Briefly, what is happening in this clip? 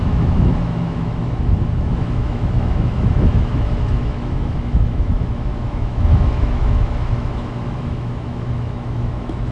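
Outdoor air-conditioning condenser units running: a steady electrical hum from the compressors under the rush of their fans, with gusts of wind on the microphone.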